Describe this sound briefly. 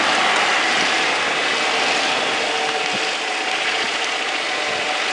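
John Deere 4020 tractor's six-cylinder engine idling steadily, with a few short clicks.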